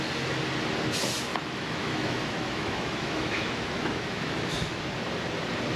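Steady mechanical rumble with a low hum, and a short hiss just over half a second in and a fainter one about four and a half seconds in.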